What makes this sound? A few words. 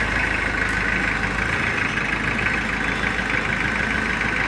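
jeep engine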